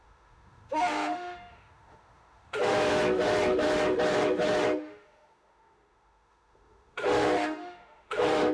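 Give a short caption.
Nathan K5LA five-chime air train horn on a Ford F-350 blown in a series of about eight loud blasts of a multi-note chord.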